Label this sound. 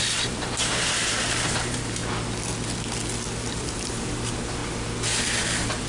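coconut flakes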